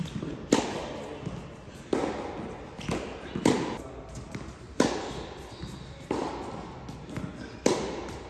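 Tennis ball struck by racket and bouncing on the court during a groundstroke rally: sharp pops about every one to three seconds, each ringing on in the echo of a large indoor hall.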